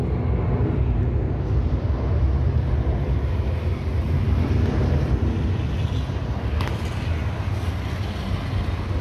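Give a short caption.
Boeing 737-800's CFM56 jet engines heard from the ground as the airliner climbs away after takeoff: a deep, steady rumble that slowly fades.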